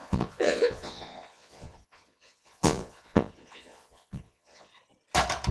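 A few separate knocks and thuds spread through the stretch, then a loud, sudden burst of noise near the end.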